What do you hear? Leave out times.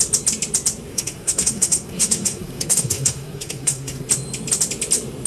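Many hummingbirds chipping and twittering around a cluster of feeders.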